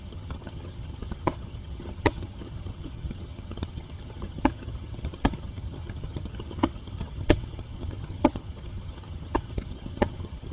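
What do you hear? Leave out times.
A hatchet chopping into a damp fallen log.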